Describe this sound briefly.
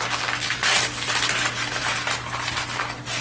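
Plastic film and paper stickers being peeled off a new washing machine and crumpled by hand.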